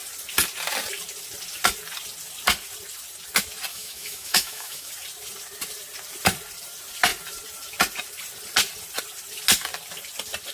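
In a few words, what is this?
knocking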